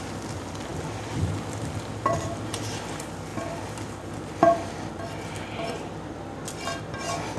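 A spatula scraping fried goat brain out of a non-stick frying pan onto a plate, over a faint hiss of oil sizzling in the pan. Two sharp taps of the spatula come about two seconds in and about halfway through; the second is louder.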